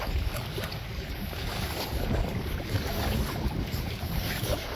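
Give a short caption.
Wind buffeting the microphone, an uneven low rumble that rises and falls in gusts, with a few faint light knocks.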